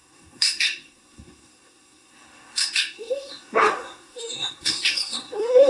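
Dog barking in short, sharp barks with brief whines between. There is one bark about half a second in and another about two and a half seconds in, then a quicker run of barks and whines over the last three seconds.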